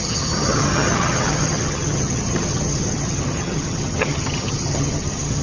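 A dense, steady, high-pitched insect chorus shrilling without a break, over a low background rumble.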